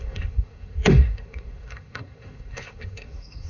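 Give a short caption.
Wood-handling knocks and scrapes as a peeled log rail is worked against a porch post and held with a bar clamp.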